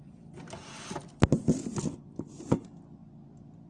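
Rustling handling noise on a kitchen counter, then a handful of sharp knocks and clatters about one and a half seconds in, the first the loudest.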